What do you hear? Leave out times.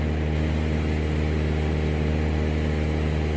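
Steady drone of an aircraft's engine, heard from aboard.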